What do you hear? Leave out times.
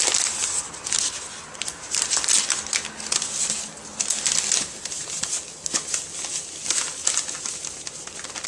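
Bag of cornmeal crinkling and rustling in irregular bursts as it is handled and the cornmeal is poured out.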